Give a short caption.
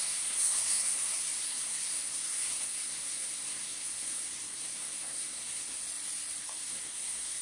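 Lemon slices sizzling in olive oil in a cast-iron skillet, a steady hiss as they char and soften, with scattered small pops and clicks.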